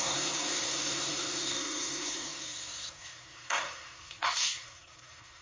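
Small dry grains poured through a metal funnel into a glass jar: a steady hiss lasting about three seconds, then two light knocks a little under a second apart.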